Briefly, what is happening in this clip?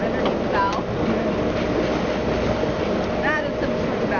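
Boat engine running steadily with wind and choppy water against the hull.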